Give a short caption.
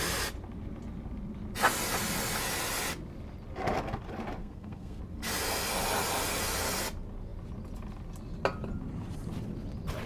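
Aerosol brake cleaner sprayed in four hissing bursts onto a drum brake backplate.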